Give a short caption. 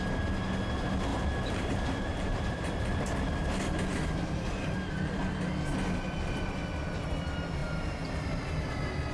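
City bus heard from inside.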